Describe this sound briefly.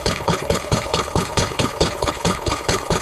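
A 1942 Lister D type single-cylinder stationary engine running steadily, with an even, regular beat of exhaust pulses.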